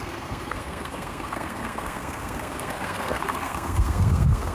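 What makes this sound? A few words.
stream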